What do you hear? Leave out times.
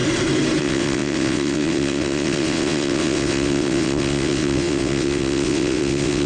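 A KLM Boeing 747-400's four turbofan jet engines running with a loud, steady hum and rush of jet noise as the jumbo moves along the ground.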